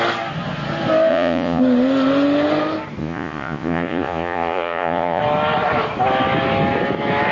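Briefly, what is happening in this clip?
Porsche 911 GT3 rally cars' flat-six engines at high revs on a stage, across several passes. The engine note climbs through the gears and drops on lifts and downshifts, over and over.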